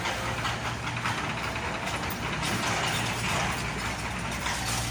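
Komatsu PC70-8 excavator running and travelling, its engine note under a continuous clattering, ratcheting rattle of steel tracks that swells in the middle.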